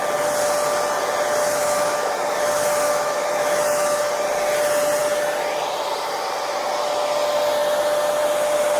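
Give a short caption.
Hair dryer running continuously: a steady rush of blown air with a constant motor whine.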